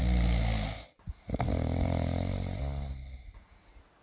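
A man snoring through his open mouth: two long snores, the first about a second long, the second longer and fading away.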